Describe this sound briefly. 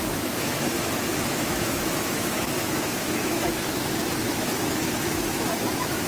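Waterfall and the shallow rocky stream below it rushing steadily: a loud, even wash of falling and flowing water.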